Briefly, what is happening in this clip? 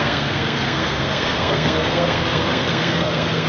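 Air bike's fan whirring loudly under an all-out sprint.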